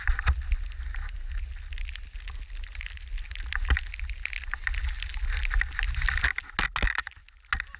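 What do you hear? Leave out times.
Wind buffeting an action camera's microphone during a fast powder-ski descent, with skis hissing through deep snow and scattered knocks.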